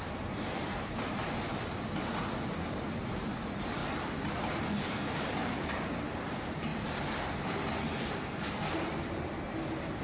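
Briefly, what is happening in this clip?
Diesel freight locomotive air horn sounding two long blasts with a short one between, chord-like with several tones together, over the heavy rumble of the locomotives passing close by.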